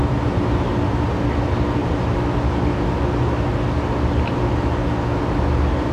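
A steady low background hum with a few level droning tones, unchanging throughout.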